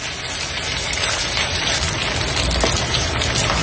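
Egg rolls deep-frying in vegetable oil: a steady sizzle with fine crackling.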